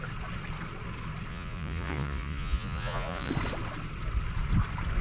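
Water washing and trickling against the hull of a small boat on choppy sea, with two short high beeps about three seconds in and a couple of low thumps near the end.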